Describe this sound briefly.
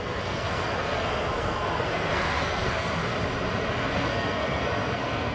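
Airbus A320's CFM56-5A1 turbofan engines running hard in reverse thrust during the landing roll-out on a wet runway.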